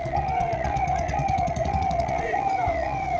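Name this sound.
siren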